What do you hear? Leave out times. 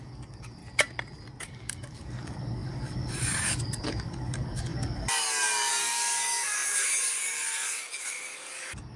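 Angle grinder with a cut-off disc slicing through a thin stainless steel tray, whining in three bursts.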